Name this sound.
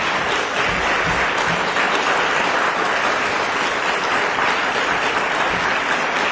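audience applause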